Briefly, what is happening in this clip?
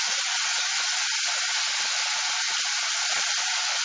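Hedgehog mushrooms frying in hot oil and garlic in a saucepan: a steady hissing sizzle with constant quick crackling pops, the water from the fresh-picked mushrooms cooking off in the pan.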